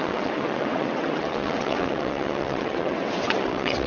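Shallow river water running over a rocky bed: a steady rushing, with a few faint clicks near the end.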